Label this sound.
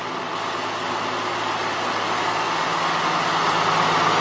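diesel locomotive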